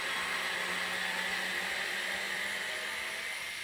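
Parkside PSF 4.6 A1 cordless screwdriver running steadily as it drives a wood screw into a wooden block, with motor and gearbox whine, easing off at the very end. The tool is running on a charge of about a minute.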